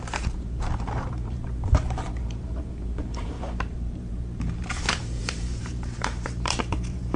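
Handling of a cardboard box of instant spiced apple cider packets: scattered light taps and rustles, with one thump about one and a half seconds in, then a run of sharper clicks and crinkles near the end as a packet is taken out.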